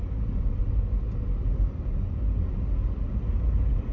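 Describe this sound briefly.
Steady low rumble of a Volkswagen Polo GT TSI being driven, heard from inside the cabin: engine and tyre noise.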